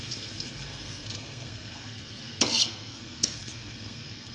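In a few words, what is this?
frying semolina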